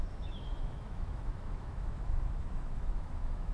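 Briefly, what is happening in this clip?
Outdoor birdsong ambience: several birds give scattered short chirps and high whistles.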